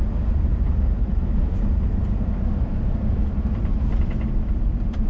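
Steady low rumble inside the cab of a Scania S500 truck driving at speed: engine drone and road noise.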